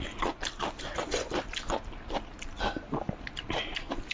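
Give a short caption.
Close-miked eating sounds.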